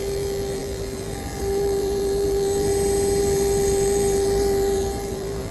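Outdoor unit of a 2019 Mitsubishi Hyper Heat ductless heat pump running hard in heat mode: a pretty loud, steady rush of air with an even hum over it. The hum grows louder about one and a half seconds in and eases near the end.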